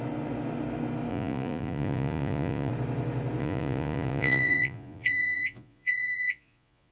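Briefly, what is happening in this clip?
Microwave oven being run: five quick keypad beeps as the time is set, the oven humming steadily while it cooks, and three longer beeps as the cycle ends. A sharp clunk follows a little later, the door being opened.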